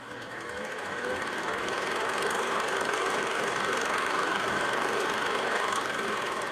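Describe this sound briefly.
Film projector running.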